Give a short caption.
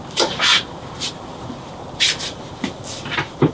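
Scattered clicks, clinks and knocks of kitchen items being handled, picked up and set down on a shelf and counter in a small room.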